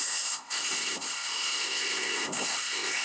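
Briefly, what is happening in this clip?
Hand-held turning tool cutting a wooden vase blank spinning on a wood lathe: a steady scraping hiss of shavings coming off, broken by brief gaps here and there.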